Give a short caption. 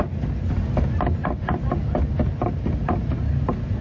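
Steel cleaver chopping braised pork on a plastic cutting board.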